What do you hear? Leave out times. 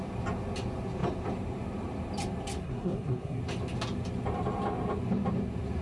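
Class 854 diesel railcar running along the line, heard from its driving cab: a steady low drone and rumble.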